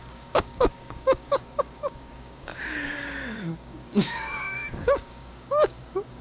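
A person laughing hard: runs of short, quick bursts about four a second, broken by long breathy gasps for air.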